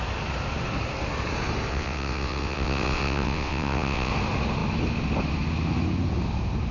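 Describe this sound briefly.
City street traffic passing steadily.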